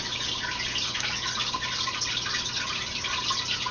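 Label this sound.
fire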